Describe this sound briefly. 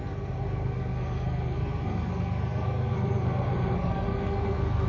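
Diesel locomotives of an approaching CSX freight train, their engines running with a low, steady drone that grows louder as they near.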